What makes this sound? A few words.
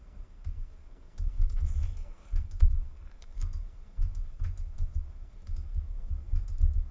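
computer mouse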